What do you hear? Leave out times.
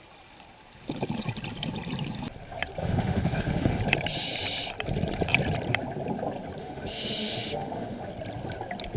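Scuba diver breathing underwater through a regulator.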